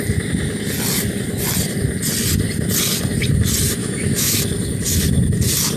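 Eight soft swishing rustles at an even pace, about three every two seconds, over a low rumble of wind on the microphone.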